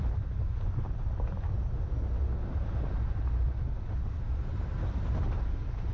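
Porsche Cayenne Turbo driving on a loose gravel track, heard from a camera mounted by the front wheel: heavy wind rumble on the microphone over a steady rush of tyre noise, with scattered clicks of stones and gravel.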